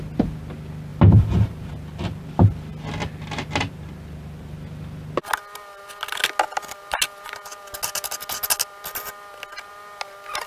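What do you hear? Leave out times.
Bricklaying with a steel trowel: irregular short scrapes, taps and clicks of the trowel and bricks on mortar.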